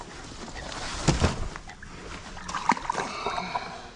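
Knocks, rustling and handling noise of a person moving about in a fishing boat, with one heavy thump about one and a half seconds in, over low wind rumble on the microphone.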